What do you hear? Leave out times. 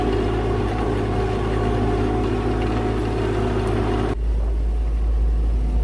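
Farm tractor's diesel engine running steadily under load while ploughing stubble.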